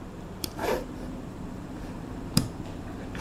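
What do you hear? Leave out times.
Scattered clicks, knocks and short rustles of things being handled at a computer desk, about eight at uneven gaps.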